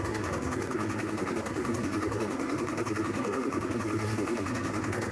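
Mabe stacked washer-dryer's washer running in its spin cycle, a steady fast rattling clatter over a droning hum. It is the sound of worn drum bearings whose grease has been washed out by leaking water, together with what the technician takes most likely for failing suspension dampers.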